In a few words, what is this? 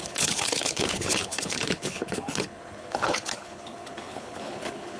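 packaging rustle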